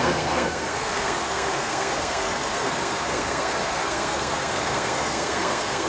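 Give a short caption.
Diesel engine of a Deutz OMZ 117 narrow-gauge locomotive running as it hauls skip wagons along the track, heard from the cab.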